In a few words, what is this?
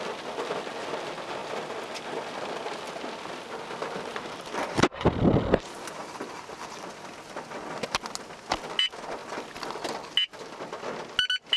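radar detector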